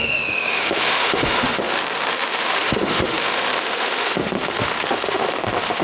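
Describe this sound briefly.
Fireworks barrage: a dense, continuous stream of crackling and popping, with several whistling shells whose pitch falls.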